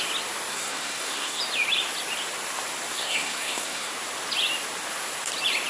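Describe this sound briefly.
A bird singing faintly.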